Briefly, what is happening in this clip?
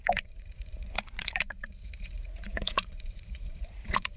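Water heard through a GoPro held below the surface in its waterproof housing: a muffled low rumble of moving water with some bubbling, and sharp clicks and knocks scattered throughout.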